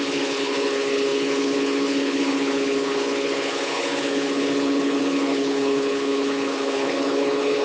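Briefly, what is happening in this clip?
Pressure washer running steadily, its engine-driven pump giving a constant drone while the rotary surface cleaner sprays water onto wet deck boards with a steady hiss.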